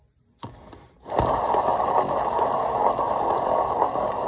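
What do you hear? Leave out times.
A few light knocks from handling the painted board.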